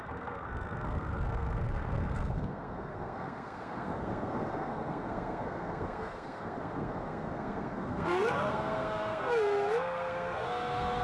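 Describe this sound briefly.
FPV racing quadcopter's brushless motors running with heavy wind rush on the onboard microphone.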